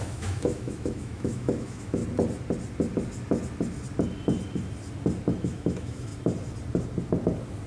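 Marker pen writing on a whiteboard: a run of short, irregular strokes and taps as the letters of a heading are drawn.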